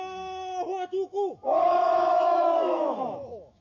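Group of men's voices singing in unison without the sounding-board beat: a held note, a few short broken notes, then a loud, long shouted note that slides down in pitch and fades out near the end.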